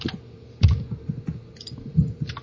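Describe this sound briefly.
Typing on a computer keyboard: runs of quick key clicks broken by short pauses, over a faint steady hum.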